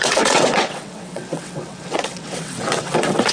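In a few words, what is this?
plastic bottle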